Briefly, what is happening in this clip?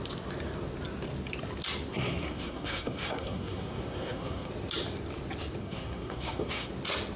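Close-up chewing of snow crab meat.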